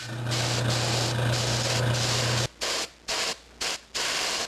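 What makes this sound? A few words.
airbrush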